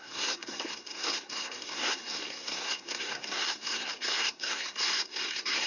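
Bow saw cutting through a tree branch in quick, even back-and-forth rasping strokes, a little over two a second.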